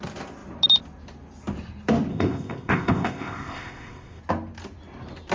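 A metal baking tray is slid into a Balmuda countertop oven with clatter and knocks, and the oven door shuts with a thump near the end, the loudest sound. There is a short beep about a second in.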